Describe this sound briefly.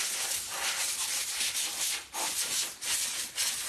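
Handheld steam cleaner with a pointed nozzle spraying steam in a loud, steady hiss with brief breaks.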